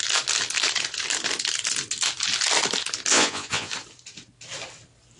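A 1990-91 Skybox Series II trading-card pack torn open by hand, its wrapper crinkling and tearing for about three seconds, with one sharp crackle near the end; then softer rustling as the cards come out.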